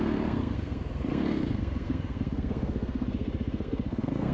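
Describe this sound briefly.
Yamaha dirt bike engine running under way, its revs rising and falling with the throttle, with some rattle and clatter from the bike on the rough trail.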